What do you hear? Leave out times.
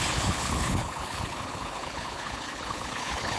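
Iveco Stralis 440S50 tractor unit's 500 hp six-cylinder diesel idling steadily.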